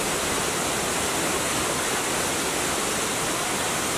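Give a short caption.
Waterfall pouring down a rock cliff: a steady, even rush of falling water.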